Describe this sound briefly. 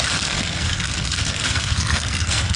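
Plastic wrapper of a sliced bread loaf crinkling and rustling as it is handled and slices are pulled out, with irregular crackles and a few sharp clicks, over a steady low rumble.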